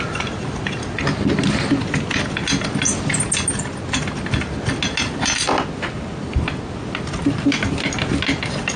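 Screwdriver turning out the screws of a metal mounting plate: irregular metallic clicks, scrapes and clinks of the blade, screws and washers against the plate, the sharpest about two and a half and five seconds in.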